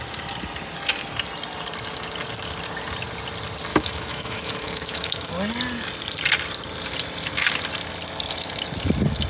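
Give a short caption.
Battery-powered electric faucet pump draining water from a cooler.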